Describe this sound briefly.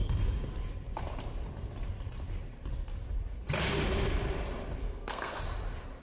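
Basketball game on an indoor court.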